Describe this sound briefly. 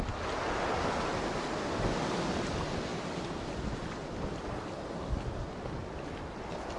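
Wind buffeting the microphone over choppy sea, with waves washing around the kayak and a few light clicks.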